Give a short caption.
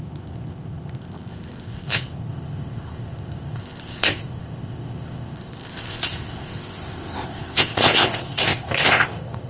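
Thin plastic protective film being picked at and peeled off a tablet's glass screen.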